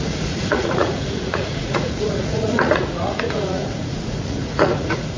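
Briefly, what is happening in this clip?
Chopped onion, spring onion and tomato sizzling steadily in a hot frying pan, stirred with a metal ladle that scrapes and clacks against the pan in short strokes.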